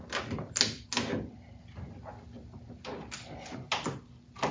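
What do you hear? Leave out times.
Large plastic cowl cover being worked into place below the windshield: an irregular run of short plastic knocks, clicks and taps as it is pushed and seated.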